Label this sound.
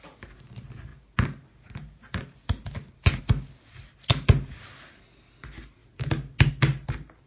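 packaging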